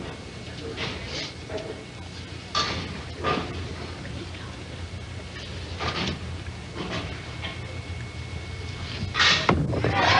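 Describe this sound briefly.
Bowling ball rolling down the lane with a steady low rumble.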